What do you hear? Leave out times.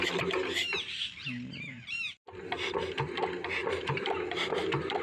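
Small diesel water-pump engine being cranked over while air is bled from its loosened injector fuel line: a steady drone with rapid, regular clicks.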